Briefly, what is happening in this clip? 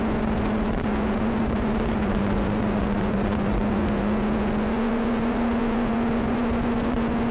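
Vehicle engine running at a steady speed under a constant rushing noise.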